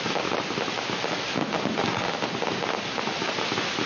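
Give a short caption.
Aerial fireworks display: a continuous barrage of shell bursts.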